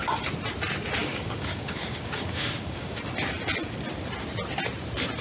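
Watercolour brush working paint in a plastic mixing palette and stroking on paper: faint, short scrubbing swishes and light taps, several times.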